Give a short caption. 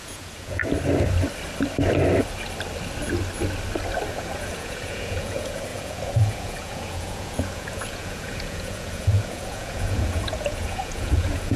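Muffled rush of stream water heard through an underwater camera housing.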